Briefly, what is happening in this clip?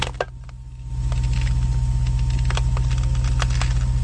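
Engine of rock-splitting equipment running with a steady low drone.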